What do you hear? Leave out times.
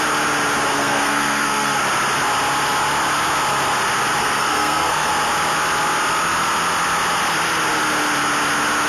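Race motorcycle engine running hard, heard from an onboard camera, its pitch climbing and dropping repeatedly as the bike accelerates and shifts, under a loud, steady rush of wind.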